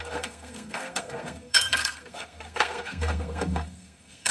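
Ice cubes dropped into a glass, clinking: a few sharp clinks with a brief ring. The loudest come about two seconds in and near the end, with lighter clicks between.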